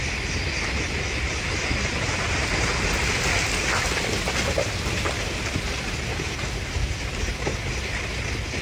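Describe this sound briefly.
Crickets and other night insects chirping steadily as a rapid, high, pulsing trill.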